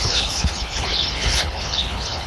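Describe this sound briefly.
Horse's hoofbeats on a sand arena surface, soft and distant, with birds singing and a steady low rumble.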